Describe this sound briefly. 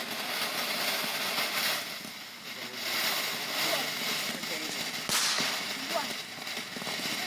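Ground fountain firework spraying sparks with a steady hiss.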